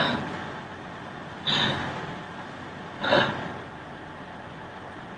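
A woman's faint, breathy sobs: three short shaky breaths about a second and a half apart.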